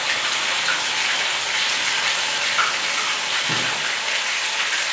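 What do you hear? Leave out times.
Marinated chicken pieces frying in hot oil in a non-stick pan: a steady sizzle full of small crackles and spits as the pieces are laid in one after another, the first stage of a chicken roast, where the pieces are lightly fried.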